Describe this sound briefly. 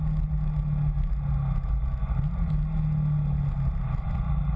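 Kawasaki Ninja 250's parallel-twin engine running while the bike is ridden, under heavy wind rumble on the microphone. The engine note rises and falls a few times early on, holds fairly steady for a long stretch.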